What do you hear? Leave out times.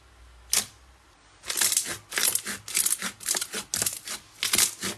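Hands squishing slime: first a clear pink slime full of foam beads, with faint crackling.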